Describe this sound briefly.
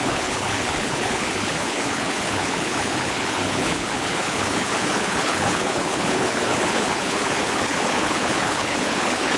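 Steady rush of a waterfall.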